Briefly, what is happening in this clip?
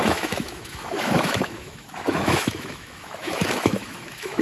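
Footsteps wading through shallow marsh water and tall grass.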